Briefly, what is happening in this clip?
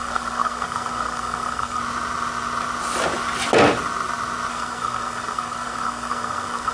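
Handling noise as toaster pastries are turned over in the hands.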